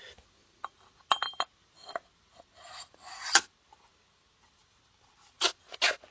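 Light metallic clicks, clinks and a short scrape as a piston ring is worked out of a Polaris 700 two-stroke cylinder bore and the cast cylinder is handled on the bench. One clink about a second in rings briefly, and there are two sharp clicks near the end.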